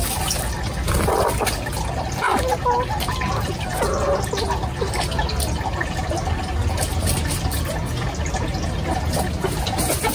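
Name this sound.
chicken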